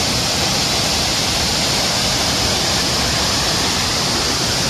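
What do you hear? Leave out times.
Waterfall pouring down rock slabs: a steady, unbroken rush of falling water.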